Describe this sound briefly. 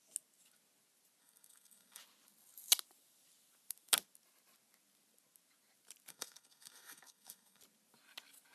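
Hands working an iPod Touch loose from its clear plastic packaging tray. First a few scattered sharp plastic clicks and taps.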